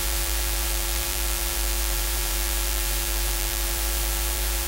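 Steady low electrical mains hum with a faint hiss, even throughout, with no other sound.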